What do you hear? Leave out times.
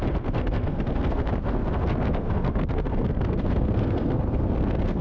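Steady wind buffeting the microphone of a jet boat running at speed, over the rush of river water and the boat's engine.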